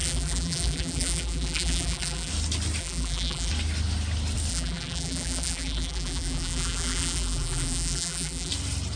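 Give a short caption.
Water spraying from a garden-hose nozzle onto a wet puppy's coat and splashing on concrete, a steady hiss with a low hum underneath.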